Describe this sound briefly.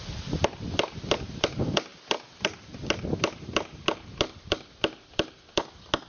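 Hammer driving nails into a birch brace on a wooden swing post.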